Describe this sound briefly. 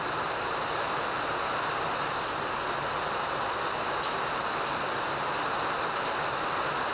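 Rain falling steadily, an even, unbroken hiss with no let-up.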